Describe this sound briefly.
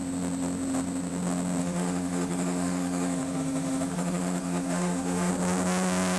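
Race car engine running steadily at a fast idle, close and loud. Its pitch rises slightly.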